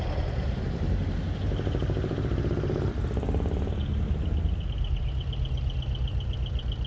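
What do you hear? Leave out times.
Decorated heavy trucks with 'mani-wari' split exhaust manifolds running and driving past, making a deep, rapidly pulsing exhaust rumble.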